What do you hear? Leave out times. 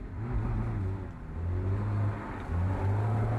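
Lada Niva's engine revving unevenly as the SUV drives slowly through a muddy forest rut, growing louder as it approaches.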